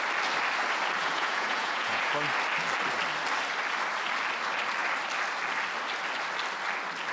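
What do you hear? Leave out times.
An audience applauding steadily.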